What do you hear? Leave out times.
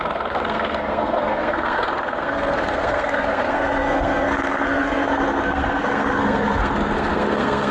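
Water-bombing helicopter with a bucket slung beneath it flying past low.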